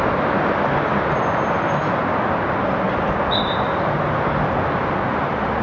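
Steady hum of city traffic, with a short high chirp about three and a half seconds in.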